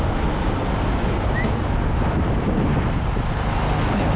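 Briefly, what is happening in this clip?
Wind rumbling on the microphone over a motorcycle riding slowly, a steady loud rush with no clear engine note.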